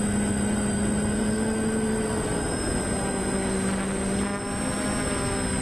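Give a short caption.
DJI Flamewheel F450 quadcopter's motors and propellers humming steadily in flight, faint, with a thin high whine above.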